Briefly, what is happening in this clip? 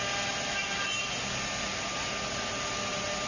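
Double-end CNC tenoning machine running, its cutter-head spindles giving a steady whine over the rasp of wood being cut.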